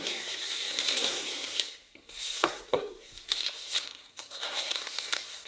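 Sheet of parchment paper crinkling and rustling as it is dragged onto a metal baking tray, with two sharp taps a little after the middle.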